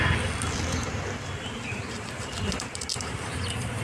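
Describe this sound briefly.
A handful of short, sharp clicks as a knife blade cuts through kohlrabi stems, over a low rumble.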